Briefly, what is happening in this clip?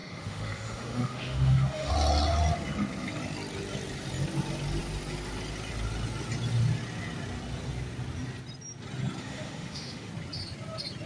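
Street traffic at an intersection: cars, motorcycles and a truck passing, their engine noise swelling and fading.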